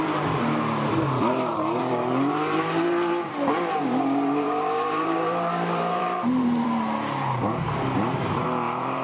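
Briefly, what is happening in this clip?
Classic Porsche 911 rally cars' air-cooled flat-six engines revving hard and shifting up through the gears, one car after another, on a tight twisty road.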